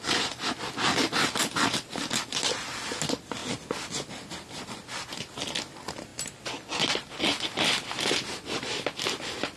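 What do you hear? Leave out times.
A plastic shipping bag being torn open and crumpled by hand.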